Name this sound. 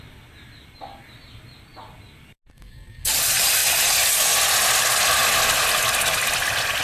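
frying food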